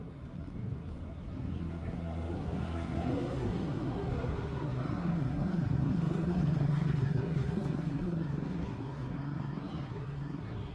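A motor vehicle's engine hum passing by, growing louder to a peak about five and a half to six and a half seconds in and then fading away.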